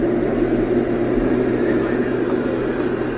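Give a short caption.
Radio-controlled scale semi truck's onboard sound unit playing a steady diesel engine sound through its speaker as the truck drives slowly.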